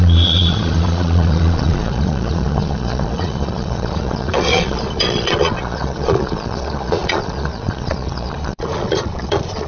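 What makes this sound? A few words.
boiling curry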